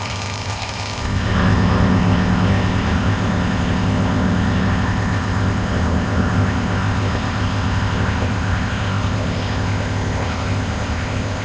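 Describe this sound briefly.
Kubota BX23S compact tractor's three-cylinder diesel engine running steadily, carrying a load of split firewood on its pallet forks.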